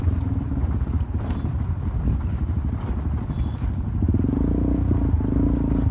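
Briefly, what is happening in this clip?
Honda XR125's single-cylinder four-stroke engine running as the motorcycle rides a rough dirt track, over a constant low rumble with occasional knocks and rattles from the bumps.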